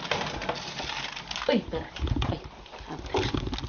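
Metal baking sheet scraping and clanking as it is pulled out of a masonry oven and set down on a table.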